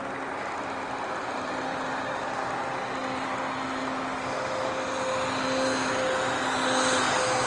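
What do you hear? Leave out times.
Hangar 9 Twin Otter radio-controlled model airplane's twin motors droning in flight.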